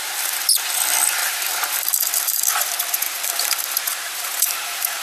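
A handful of faint metal clicks and taps from a ratchet and socket working the belt tensioner bracket being refitted to the engine. There is one near the start, a short cluster around the middle, and one near the end.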